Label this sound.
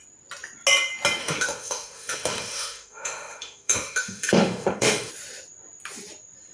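cutlery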